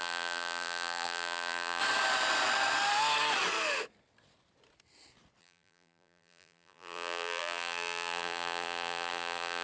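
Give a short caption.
Echo DCS-5000 56V battery chainsaw cutting through logs: the electric motor spins up to a steady high whine, dipping in pitch as the chain loads in the wood.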